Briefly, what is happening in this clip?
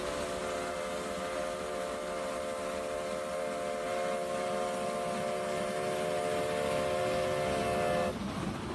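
Geared steam logging locomotive running and drawing closer, growing steadily louder, with a few sharp clanks.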